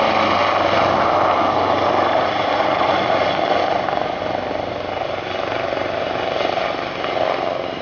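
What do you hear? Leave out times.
Leonardo helicopter lifting off and flying past, rotor and turbine noise.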